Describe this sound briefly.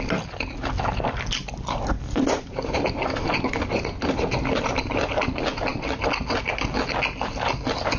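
Close-miked chewing of a mouthful of food with the mouth closed: many small, irregular wet clicks and mouth sounds.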